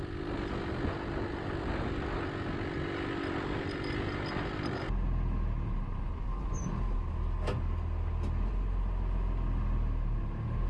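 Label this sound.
motorbike engine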